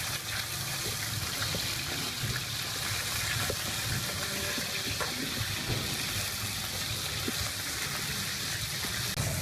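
Crab pieces sizzling in hot oil in a wok: the sizzle starts suddenly as they are tipped in and goes on steadily while a metal ladle stirs them, with a few faint clicks.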